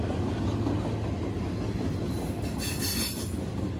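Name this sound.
freight train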